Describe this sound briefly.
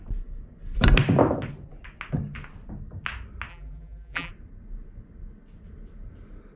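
English-style 8-ball shot on a pool table.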